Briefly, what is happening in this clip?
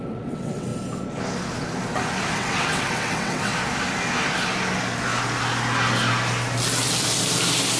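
Water spraying from a hansgrohe three-mode hand shower onto the inside of a bathtub, a steady hiss.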